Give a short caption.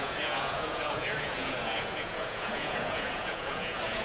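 Steady babble of many voices in a crowded convention hall, with scattered crinkles and clicks of foil trading-card pack wrappers being torn open and handled close by.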